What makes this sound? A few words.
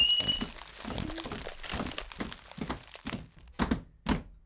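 knocking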